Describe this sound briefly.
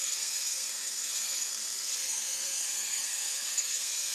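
Handheld hair dryer blowing, a steady rush of air with a high whine.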